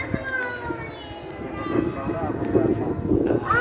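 Men's voices talking indistinctly.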